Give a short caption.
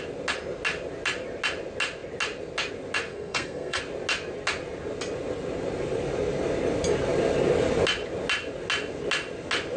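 A loud steady rushing noise.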